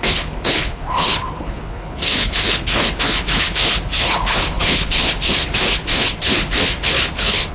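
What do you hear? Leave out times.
Paint spray gun laying single-stage acrylic enamel onto brake booster parts in short hissing bursts.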